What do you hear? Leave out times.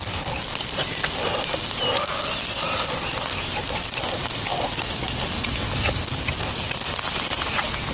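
Beef sizzling on a charcoal grill: a steady hiss with many small pops and crackles.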